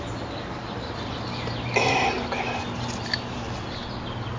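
Hands pressing and scraping loose garden soil around a newly planted corm: faint rustles and small ticks over a steady low hum, with a brief louder sound about one and a half seconds in.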